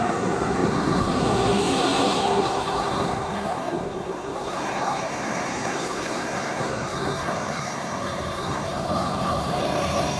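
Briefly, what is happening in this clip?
Small turbine engine of a radio-controlled jet whining steadily at idle.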